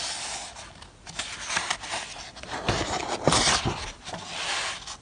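Paper pages of a picture book being turned by hand: a run of rustles and slides, loudest about three and a half seconds in.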